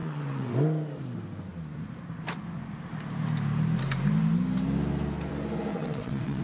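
Lamborghini Huracán Performante's V10 engine at low speed as the car turns in and rolls past, the revs rising briefly about a second in and again, higher and longer, around the middle before easing off.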